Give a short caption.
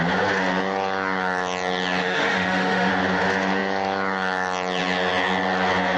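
A motorcycle engine running hard as it rides round the wall of a well-of-death, a wooden stunt cylinder.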